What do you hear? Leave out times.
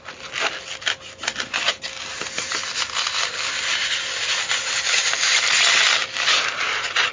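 Cardboard packaging being opened and handled by hand: tearing, scraping and rustling with scattered small knocks and clicks.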